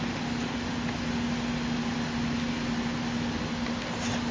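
Steady background hum: an even hiss with one constant low tone, unchanging throughout, with no distinct knocks or impacts.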